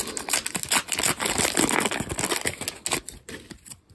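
Match Attax trading-card pack wrapper being torn open and crinkled in the hands: a dense run of crackling and rustling, busiest in the first three seconds and thinning out near the end.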